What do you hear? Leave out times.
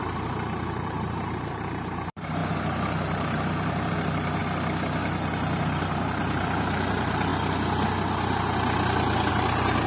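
Swaraj 744 FE tractor's three-cylinder diesel engine running steadily under load, driving a rotary tiller through flooded paddy mud.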